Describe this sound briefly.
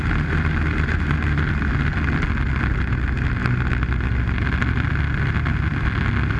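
Arctic Cat snowmobile engine running steadily at trail speed, with track and wind hiss.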